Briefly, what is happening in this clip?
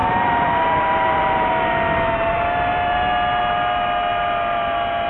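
FPV quadcopter's electric motors and propellers whining in flight.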